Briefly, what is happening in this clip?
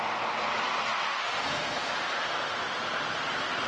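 Cutting torch burning through a seized dozer-blade pin to relieve it: a steady, loud rushing roar.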